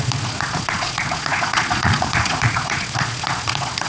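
Press photographers' camera shutters clicking in a rapid, irregular flurry, about four to five clicks a second.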